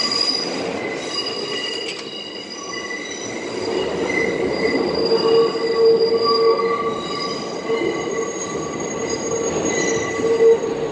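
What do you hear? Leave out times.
New York City subway 6 train's steel wheels squealing against the rails, heard from inside the car: several shrill tones that come and go and shift in pitch over the train's running noise.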